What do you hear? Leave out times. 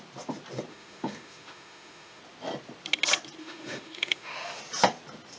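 Metal engine parts clicking and clinking in irregular bursts as the cylinder of a 1995 Polaris Sportsman 400 two-stroke engine is worked down over the oiled piston and rings by hand.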